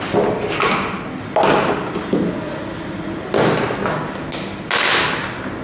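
A clear plastic grid ruler and pencils being set down and shifted on paper over a hard tabletop: a string of irregular sharp taps and knocks, about seven in all, the loudest about one and a half and four and a half seconds in.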